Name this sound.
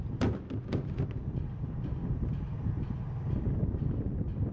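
cask impact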